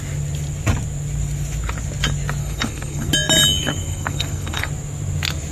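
Scattered metallic clinks of an L-shaped socket lug wrench against the wheel nuts of a car's alloy wheel as the nuts are turned by hand, about one every second, one with a short ring just before the middle. A low steady hum runs underneath.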